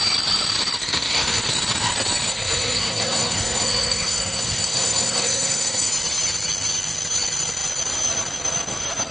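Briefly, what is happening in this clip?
Covered freight wagons of a long freight train rolling past close by, a steady rumble of wheels on rail.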